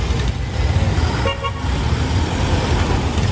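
A bus engine running in busy street traffic, with a short vehicle horn toot a little under one and a half seconds in.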